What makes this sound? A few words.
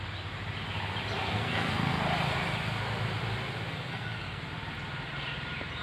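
traffic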